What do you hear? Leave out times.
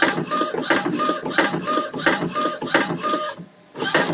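Converted Epson WorkForce 30 inkjet printer printing onto a flatbed table, its print-head carriage shuttling with a rapid, even clicking and rattling.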